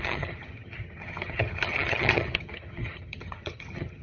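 Paper seed packets being handled and sorted, giving an irregular crinkling rustle with scattered small crackles that is busiest about halfway through.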